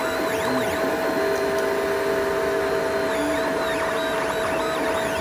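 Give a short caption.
Stepper motors of a LowRider 3 CNC driving the plasma torch head along its path in a dry test cycle, with the torch not firing.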